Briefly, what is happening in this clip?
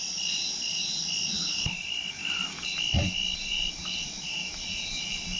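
Insects chirping steadily in fast, even pulsed trills.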